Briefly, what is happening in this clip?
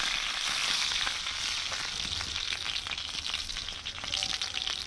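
Bone-in meat leg sizzling and spitting on a hot stone slab over a wood fire.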